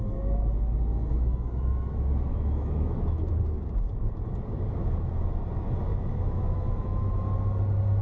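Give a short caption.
In-cabin sound of an electric-converted 1976 Datsun 280Z on the move, with a heavy, steady road and wind rumble. Over it is a faint whine from the electric drivetrain that rises slowly in pitch as the car gathers speed.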